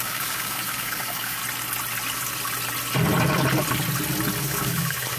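Submersible sump pump running in its basin, pumping water out with steady churning and a faint hum. About three seconds in the sound turns suddenly louder and rougher as the basin empties.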